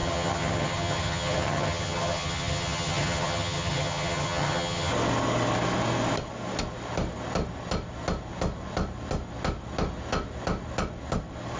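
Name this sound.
hammer on anvil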